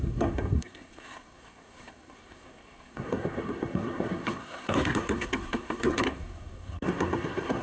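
Skateboard rolling on the metal roof of an old train car, with several sharp clacks and knocks of the board in the second half.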